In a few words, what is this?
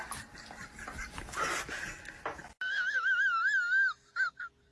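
cat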